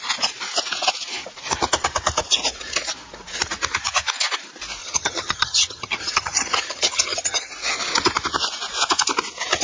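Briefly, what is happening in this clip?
Chisel chipping and scraping away concrete: runs of quick, sharp taps and scrapes, with short pauses between runs.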